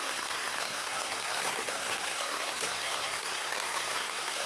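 Steady heavy rain pattering on a tarp overhead, with three sharp ticks about a second apart.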